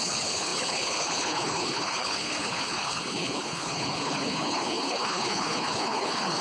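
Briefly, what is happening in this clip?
OO gauge model trains running on the layout.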